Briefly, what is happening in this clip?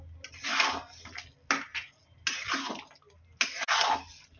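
A spatula stirring wet keema and liver masala in a wok.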